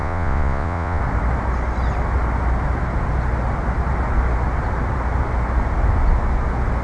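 Steady outdoor background noise, a low rumble with an even hiss above it, and a faint short high chirp about one and a half seconds in.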